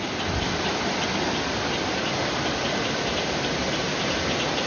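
Steady rushing of a river in flood, its swollen muddy current running high and fast over rocks after days of torrential rain.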